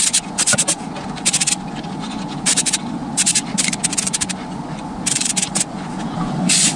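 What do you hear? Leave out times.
Aerosol spray-paint can hissing in bursts.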